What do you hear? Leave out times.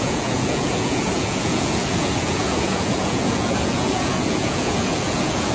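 Fast-flowing creek water rushing over rock slabs and small cascades, a loud, steady, even rush.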